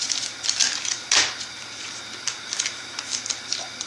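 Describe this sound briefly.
Bowman Chrome baseball cards being flipped through and set down on stacks by hand: a run of light clicks and slaps.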